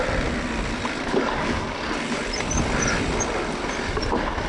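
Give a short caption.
Mountain bike descending a rocky dirt trail: wind buffeting the on-bike camera's microphone over the tyres crunching and the bike rattling on stones.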